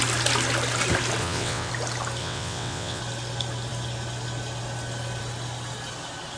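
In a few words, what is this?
toilet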